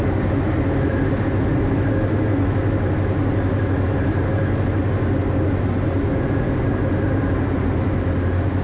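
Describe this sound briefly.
Diamond DA42 twin-engine propeller aircraft in flight, heard from inside the cockpit: a loud, steady drone of both engines and propellers at constant power, with an even high whine over it.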